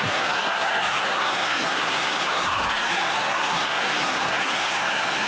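Studio audience laughing and applauding together. It starts suddenly and holds steady, easing off slightly near the end.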